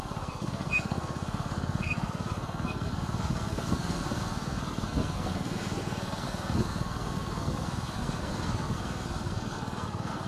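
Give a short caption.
Motorcycle being ridden along a road: a steady low engine drone mixed with wind noise.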